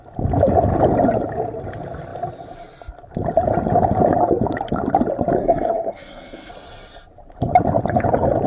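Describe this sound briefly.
Scuba diver breathing through a regulator underwater.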